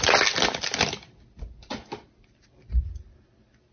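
Cellophane wrapper of a trading-card pack crinkling and tearing as it is pulled open, stopping about a second in. Then come a few soft clicks and a light thump as the stack of cards is handled.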